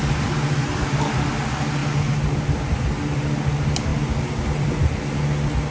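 A small motor running steadily with a low hum and a fan-like whir, and a light click about four seconds in.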